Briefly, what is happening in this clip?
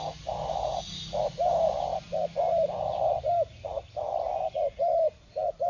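Spotted doves cooing.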